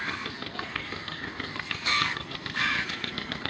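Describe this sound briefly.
Farm tractor engines running. First a tractor farther off, with a regular beat, and a few bird calls over a quieter stretch.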